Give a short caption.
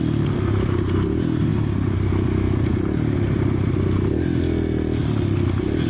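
Dirt bike engine idling with a rapid, even beat.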